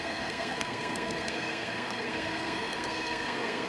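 Loaded coal hopper wagons of a long coal train rolling past: steady wheel-on-rail noise with several steady high tones and scattered sharp clicks.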